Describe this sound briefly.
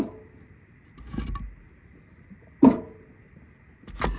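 Pieces of split firewood dropped one by one into a steel wheelbarrow.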